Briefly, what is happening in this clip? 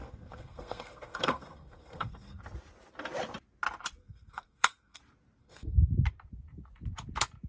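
Rustling and handling noises of camping gear being packed away.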